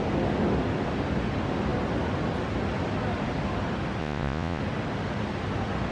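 Steady rushing noise of thunderstorm wind, with wind buffeting the microphone; no thunderclap.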